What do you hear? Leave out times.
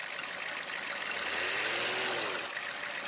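Rebuilt Chevy 6.5 turbo-diesel V8 running on its test run, idling steadily.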